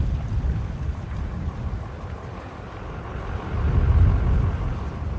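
Strong wind rumbling against the microphone over the steady rushing noise of a wind-driven wildfire. The rumble swells about three and a half seconds in.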